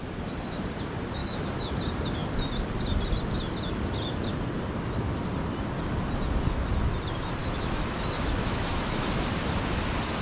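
Small finches twittering in a quick run of high chirps, then a second, shorter run a second or so later, over a steady rush of wind and surf.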